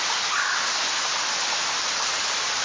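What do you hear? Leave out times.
Steady rain falling, an even hiss throughout.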